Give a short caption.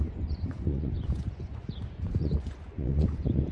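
Footsteps on a paved path in a walking rhythm.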